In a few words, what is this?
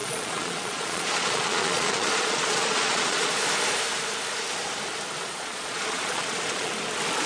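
ocean waves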